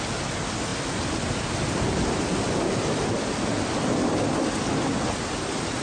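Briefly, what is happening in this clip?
Steady hiss of background noise.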